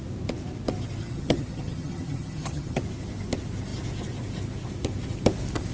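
Stylus writing on a tablet: faint scratching strokes broken by short, light ticks as the pen tip touches down, about nine of them at irregular intervals.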